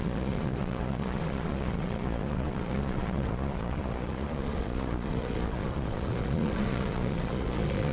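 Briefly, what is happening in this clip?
Racing Jaguar XJS V12 engine running hard on track at speed.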